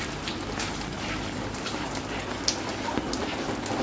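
Steady rain falling, with many individual drops striking close by as short sharp ticks; one tick stands out about two and a half seconds in.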